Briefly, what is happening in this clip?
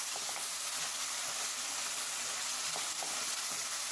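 Onion, garlic and tomato masala sizzling in oil in a pan while a spatula stirs it, with scattered short scrapes and taps against the pan. The masala is being fried down with small additions of water so it doesn't stick or burn.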